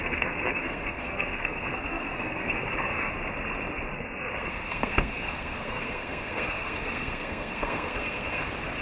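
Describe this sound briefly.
Steady rain falling on forest foliage.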